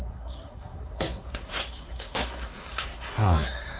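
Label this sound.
tool handling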